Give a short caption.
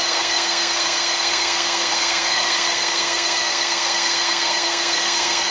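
Belt sander running at full speed with a steady whine while a wooden band saw wheel spins against its moving belt, sanding a slight crown onto the wheel's rim. The tone of the whine shifts abruptly a few times.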